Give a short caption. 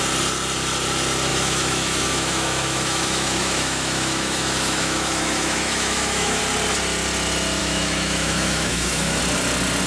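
5 HP Tecumseh single-cylinder engine on an MTD 24-inch snowblower running steadily under load while clearing heavy wet snow.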